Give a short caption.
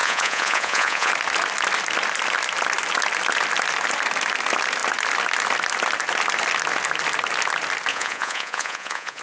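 Theatre audience applauding.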